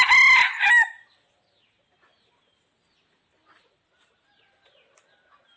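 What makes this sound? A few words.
rooster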